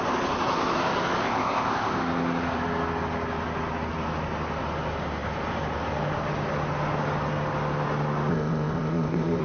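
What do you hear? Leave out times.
A car engine pulling hard at highway speed over heavy wind and road rush.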